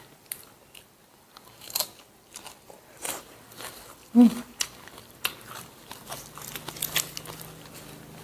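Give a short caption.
Close-up eating sounds: raw leafy vegetables (lalapan) crunched and chewed with wet mouth clicks.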